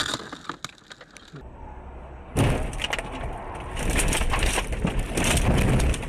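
A car running off the road and crashing through brush and young trees: a heavy rumble over rough ground with dense cracking and smashing of branches. It starts suddenly about two seconds in and grows louder about three and a half seconds in.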